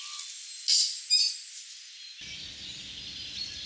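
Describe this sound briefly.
Tui singing in several separate bursts of quick high notes, glides and sharp clicks, with pauses between them over a faint steady high hiss.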